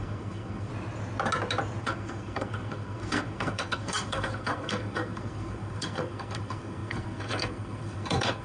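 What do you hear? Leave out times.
Steel open-end wrench clicking and clanking against the EGR pipe nut and nearby engine metal as it is taken off, flipped and refitted again and again to break the nut loose in a tight spot.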